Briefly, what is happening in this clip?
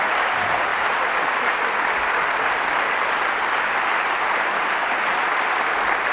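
Large concert-hall audience applauding steadily, with a few short calls rising briefly above the clapping.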